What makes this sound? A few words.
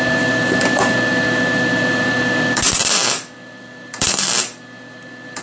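MIG welder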